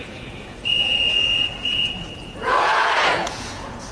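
Two blasts on a drum major's whistle, a steady high tone, then the marching band shouting one loud call in unison about three seconds in.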